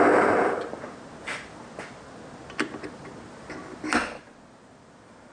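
Homemade hot-air space heater's fan blowing steadily, stopping under a second in; then a few light clicks and one sharp click about four seconds in as a heat-expanded bearing is pushed down onto the spindle pulley's shaft.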